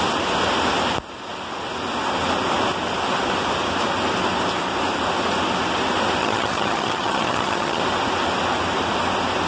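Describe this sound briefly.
Heavy rain pouring down steadily, heard from under a porch roof.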